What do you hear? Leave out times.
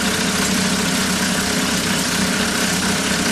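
Several small school-made model steam engines running together under steam, a steady, continuous hiss with a fast mechanical whirr.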